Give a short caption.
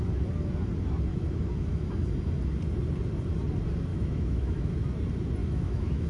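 Steady cabin noise of a Boeing 787-8 Dreamliner in flight, from the airflow and its GEnx-1B engines, strongest in the low pitches and unchanging throughout.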